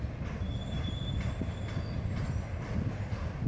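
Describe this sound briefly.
Intermodal freight train of trailers and containers on flatcars rolling past, a steady low rumble of wheels on rail.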